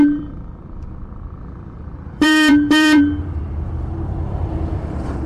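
Roots electric disc horn, off the motorcycle and powered straight from a battery, giving short, steady-pitched toots. One toot sounds at the start and two come close together about two and a half seconds in, while its adjusting screw is set for the loudest tone. A low, steady rumble runs underneath in the second half.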